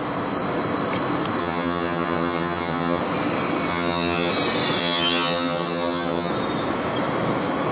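Train rolling on the rails with a steady running noise. About halfway through, high wheel squeal sets in briefly as a cluster of gliding tones, and a couple of light clicks come early on.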